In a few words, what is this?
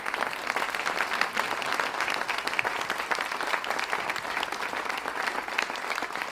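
applause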